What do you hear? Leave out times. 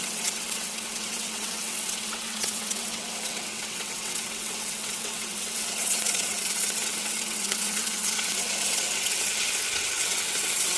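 Beef ribs sizzling steadily on a hot grill over charcoal briquettes in a cast iron camp oven as barbecue sauce is brushed onto them, with fine crackling.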